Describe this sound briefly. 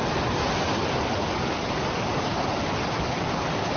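River water cascading over a weir in a steady, loud rush of white water.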